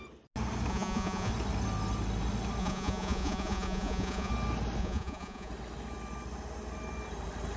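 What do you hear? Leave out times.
Heavy diesel engines working.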